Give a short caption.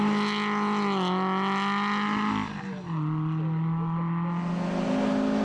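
Historic rally cars driven flat out, one after another: engines revving hard, pitch climbing and dropping back at each gear change. First an air-cooled Porsche 911 flat-six on a gravel stage, later an Alpine A110 and a Ford Escort on tarmac.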